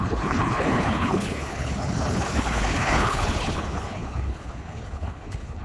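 A car passing by, its tyre and engine noise swelling to a peak and fading away over a few seconds, with wind rumbling on the microphone.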